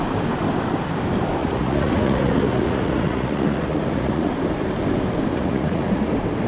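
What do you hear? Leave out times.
Steady rush of a river running over rocks near a waterfall.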